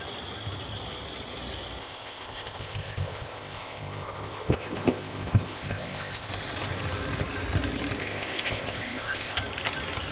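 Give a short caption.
H0 model train running past: the Märklin E 424 electric locomotive, which has no sound module, whirring with a high whine, and its coaches' wheels rolling on the track, growing louder as it nears.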